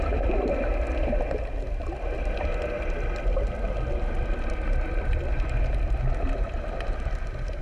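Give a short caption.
Underwater sound picked up through a GoPro's waterproof housing: water gurgling and rushing around the camera over a low rumble.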